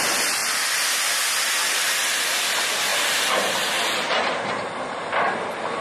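Steam locomotive No. 8630, a JNR Class 8620, letting off a loud, steady hiss of steam that cuts off about four seconds in. Three sharp metallic knocks come near the end as it moves slowly over the track.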